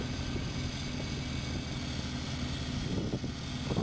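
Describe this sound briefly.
Diesel engine on a cutter suction dredger running steadily at constant speed.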